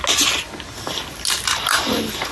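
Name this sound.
chewing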